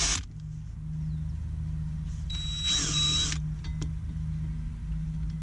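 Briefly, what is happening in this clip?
DeWalt cordless drill with a small twist bit boring a pilot hole through a steel mounting plate. It starts with a couple of short trigger bursts.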